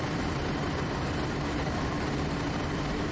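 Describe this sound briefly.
Quest Kodiak's PT6A turboprop engine and propeller running steadily in flight, a constant noise with a low hum and rushing air.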